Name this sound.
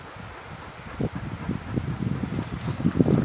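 dog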